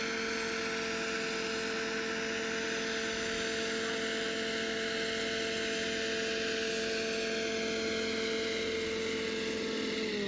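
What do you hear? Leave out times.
Vario EC135 scale model helicopter hovering, its engine and rotors giving a steady, even drone.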